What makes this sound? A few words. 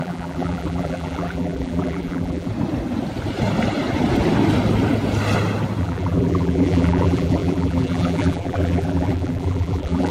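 ocean waves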